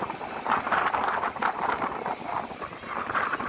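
Passenger express train running on the rails, heard from on board, with a steady rumble, wheel clatter and wind on the microphone.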